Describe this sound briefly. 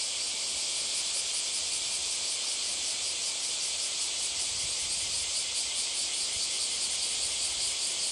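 Dense chorus of summer cicadas: a steady, high, finely pulsing buzz.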